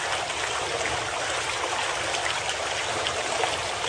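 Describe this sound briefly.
Steady running water, like a flowing stream, with a few small splashes.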